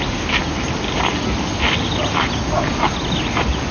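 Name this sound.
footsteps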